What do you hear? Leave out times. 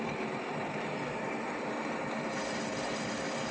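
A few clicks.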